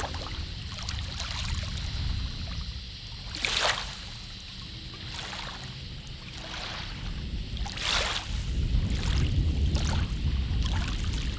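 Small waves lapping and splashing on a lake, with wind rumbling on the microphone. Two louder splashes come about three and a half and seven and a half seconds in.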